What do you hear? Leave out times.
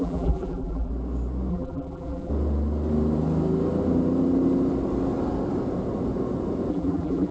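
A car's engine and road noise while driving. The engine pitch climbs several times as the car pulls away and picks up speed, over a steady low rumble.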